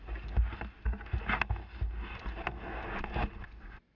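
Wind buffeting the microphone of a camera mounted on a downhill mountain bike as it rides over rough dirt and rocks, with sharp clacks and rattles from the bike over bumps. It cuts off suddenly at the end.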